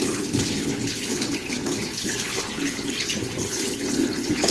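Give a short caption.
Kitchen tap running steadily into a stainless-steel sink while a whole plucked chicken is rinsed under the stream. The water splashes off the bird as hands turn and rub it.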